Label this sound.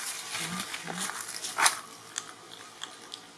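dry leaves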